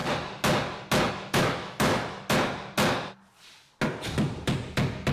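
Hammer striking the crash-damaged sheet-metal quarter panel of a Porsche 911 GT3 RS, beating out a dent. Loud metallic blows about two a second, each with a short ring, then after a brief pause about two and a half seconds in, quicker blows about three a second.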